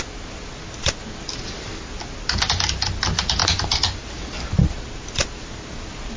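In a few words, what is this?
mouse and keyboard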